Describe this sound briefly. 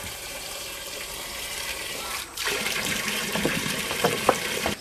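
Tap water pouring into a steel basin of water as crabs are rinsed under it: a steady splashing rush.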